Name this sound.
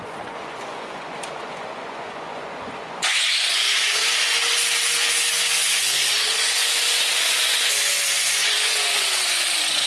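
angle grinder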